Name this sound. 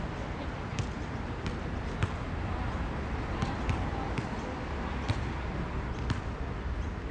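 ambient noise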